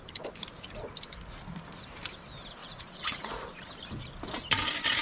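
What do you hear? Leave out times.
A domestic hen clucking while her chicks peep constantly in rapid, high chirps.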